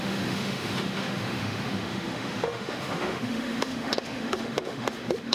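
Metal ladle clanking against a wok, several quick strikes a second, starting a little under three seconds in, over a steady rushing hiss of the kitchen.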